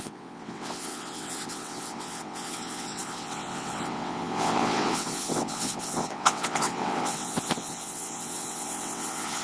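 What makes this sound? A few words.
air blow gun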